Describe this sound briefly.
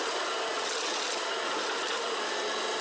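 Forestry harvester working: the engine and hydraulics run steadily while the single-grip harvester head feeds and delimbs logs, with several short sharp breaks in the noise as it cuts.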